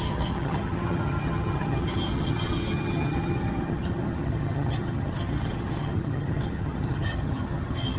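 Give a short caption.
METRORail light-rail train passing with a steady low rumble of wheels on rail. High-pitched wheel squeal comes in short bursts.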